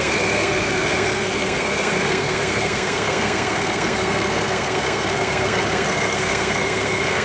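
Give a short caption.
Rebuilt 8.3L Cummins inline-six diesel running.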